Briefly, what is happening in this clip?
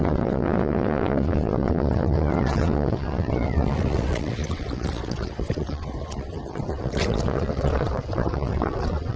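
Wind buffeting the microphone, with sea water sloshing close to a camera held just above the surface of shallow water.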